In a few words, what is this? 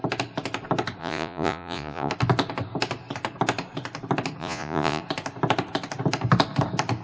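tap dancing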